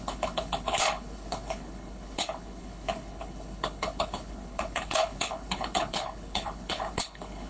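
Stippling brush dabbing paint, an irregular run of short taps and clicks, several a second, with a few sharper clicks among them.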